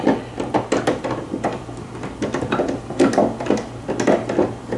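Irregular light clicks and taps of small metal screws being handled and fitted by hand into a TV's plastic stand feet.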